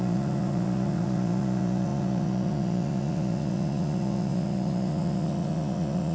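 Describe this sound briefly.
Steady low electrical hum of aquarium equipment, several pitches held constant with no change.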